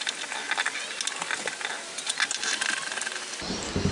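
Scattered light clicks and taps of a screwdriver and small screws against the plastic housing of a cordless drill as the case screws are taken out. A low background hum comes in near the end.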